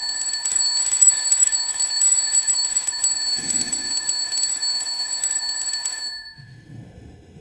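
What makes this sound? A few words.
alarm clock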